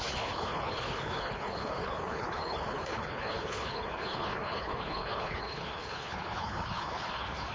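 Many small birds chirping over a steady low rush of noise.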